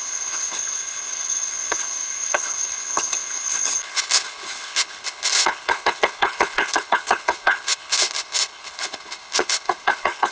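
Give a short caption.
Cleaver chopping fast on a wooden cutting board, mincing snail meat and pork.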